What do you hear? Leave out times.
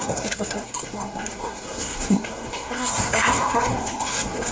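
Chickens clucking quietly, with scattered small clicks and rustles.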